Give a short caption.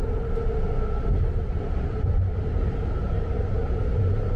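BART train running on the rails.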